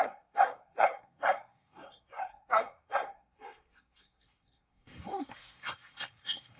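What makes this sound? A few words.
dog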